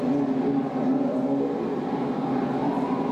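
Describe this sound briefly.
Hurricane Katrina's winds blowing in a loud, steady rush on a home camcorder recording played back over a hall's speakers.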